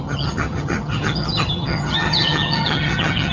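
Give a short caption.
Boxer dog panting faintly and rapidly in an even rhythm, out of breath after play.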